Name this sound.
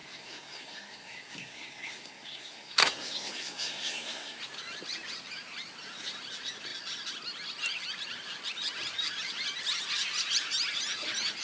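birds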